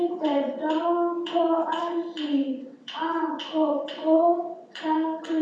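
A child with dysarthria chants a rhythmic French nursery rhyme that drills the 'cr' cluster, syllable by syllable in short phrases with held vowels and brief pauses between them.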